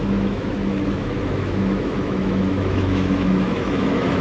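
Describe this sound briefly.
A small kitchen knife cutting through a peeled banana held in the palm: a series of soft, separate clicks as the blade goes through each slice.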